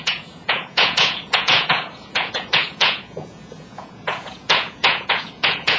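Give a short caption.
Chalk tapping and scratching on a blackboard as words are written.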